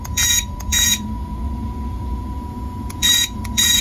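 A treadmill control board's buzzer beeps four times, in two quick pairs, as the remote's buttons are pressed. Each beep is short, loud and harsh, with an overdriven, buzzy vibration like a speaker pushed too hard, which is the fault being fixed.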